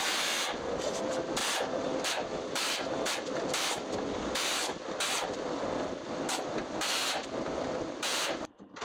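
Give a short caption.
Power-tool noise.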